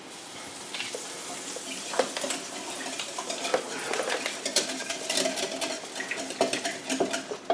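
A metal fork clinks and scrapes against dishes in irregular sharp taps, over a steady frying sizzle from a pan.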